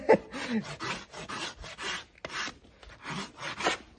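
Farrier's flat hoof rasp filing the hoof wall of a large Shire cross hoof in repeated back-and-forth strokes, about two a second, rounding and shaping the foot.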